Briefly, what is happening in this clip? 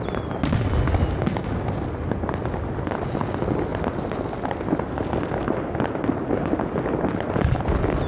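Fireworks display: a dense, continuous run of sharp bangs from bursting shells over a steady crackle, with a few short falling whistles.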